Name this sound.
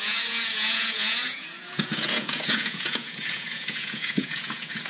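rotary tool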